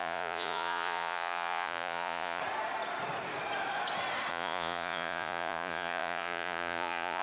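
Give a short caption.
A basketball being dribbled on a hardwood gym floor, with short sharp bounces over a steady babble of crowd voices.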